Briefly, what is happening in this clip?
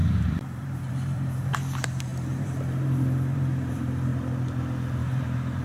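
A steady low engine-like hum, as from a motor vehicle running nearby.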